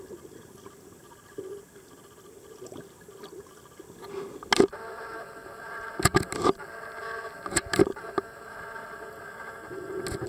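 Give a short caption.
Underwater ambience picked up by a camera below the surface: water moving and gurgling, with scattered sharp clicks and knocks.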